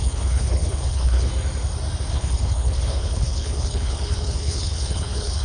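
Outdoor evening ambience: insects trilling faintly high up, growing a little stronger in the second half, over a steady low rumble.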